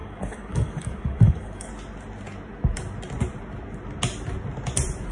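Irregular clicks and knocks of a tripod's legs and leg clips being handled and worked, a few sharper knocks standing out.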